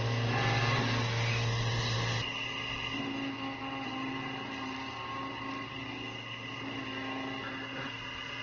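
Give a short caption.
Horizontal milling machine cutting a brass connecting rod with a long-overhanging end mill: a steady spindle whine with the hiss of cutting and coolant spray. The tool runs steadily despite sticking out far from its holder.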